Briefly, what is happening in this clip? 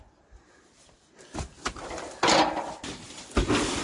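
Demolition of an old wooden chicken coop with a pry bar.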